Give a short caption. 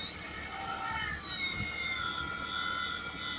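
Magnetic drill motor running under load as its annular cutter bores into a 20 mm steel base plate, a steady whine.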